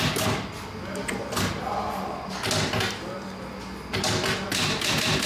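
Typewriter keys clacking in short, quick bursts of keystrokes separated by pauses.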